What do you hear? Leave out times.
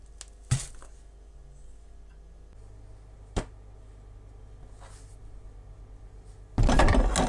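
Kitchen preparation sounds: scattered sharp knocks and clicks of utensils and containers, with short scraping or rustling stretches.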